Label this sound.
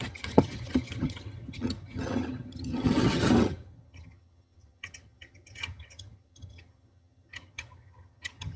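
screwdriver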